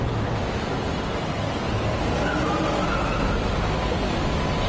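City street ambience: a steady low rumble of car traffic, with a faint voice about halfway through.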